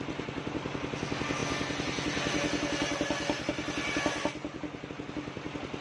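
Engine-driven mobile circular sawmill ripping a timber plank: the engine chugs steadily under the rasp of the large circular blade cutting through the wood. The cutting noise dips about four and a half seconds in, then picks up again.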